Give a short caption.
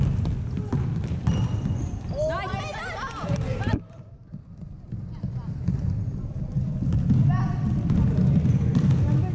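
Basketball game sounds in an echoing gym: a ball bouncing on the hardwood floor, short high sneaker squeaks, and voices of players and spectators calling out.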